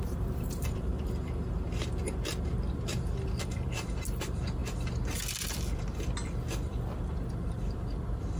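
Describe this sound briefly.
A person chewing a bite of crispy fried chicken tender, with scattered small crunches and mouth clicks. Under it runs a steady low hum in the car cabin.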